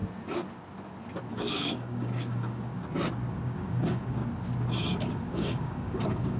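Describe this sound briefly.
A rope being pulled hand over hand through a four-to-one pulley hoist as a canoe is raised, rasping through the pulleys in repeated rubbing strokes, with a few short high squeaks.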